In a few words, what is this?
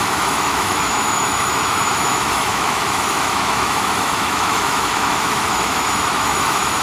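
jet engine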